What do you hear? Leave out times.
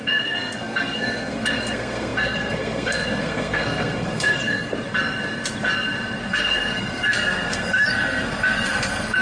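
End-cab diesel switcher blowing its multi-chime horn in the grade-crossing pattern, long, long, short, long, over the steady rumble of its diesel engine. After the last blast it rolls past with a fast repeated metallic ringing and clicking.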